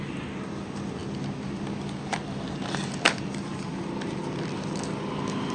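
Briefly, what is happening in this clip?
Gift-wrapping paper, tape and plastic packaging handled and torn open by hand.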